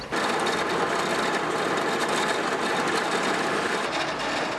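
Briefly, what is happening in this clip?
Rear-loading garbage truck running steadily.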